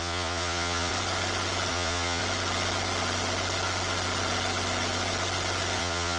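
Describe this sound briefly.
Zetor Crystal 16145 Turbo tractor's turbocharged diesel engine running steadily while driving, close to its upright exhaust stack; the engine note holds even with no revving.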